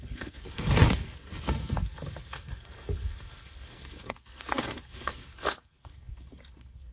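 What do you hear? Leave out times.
Close handling and body-movement noise from someone lying under a shed floor: clothing and gear rustling, with light knocks and scrapes over a low rumble.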